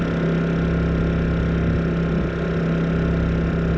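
Honda EU2200i inverter generator's single-cylinder four-stroke engine, converted to run on propane, running at a steady speed under a load of about 1,000 watts.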